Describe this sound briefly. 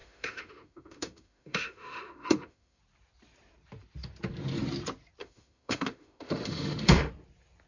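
Handling noises in a small room: a run of knocks, clicks and rustles as things are moved about.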